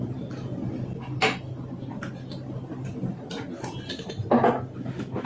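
Scattered light clicks and clinks of dishes and cutlery being handled over a steady low hum, with a sharper clink about one and a half seconds in and a few more near the end.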